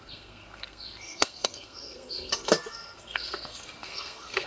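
Scattered sharp clicks and taps as a shaker jar of mixed spice is shaken over a glass mixing bowl and set back down, with a few faint bird chirps behind.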